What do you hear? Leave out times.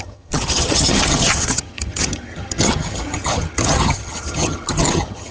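Irregular rustling, clicks and knocks from a handheld recording device being handled and carried.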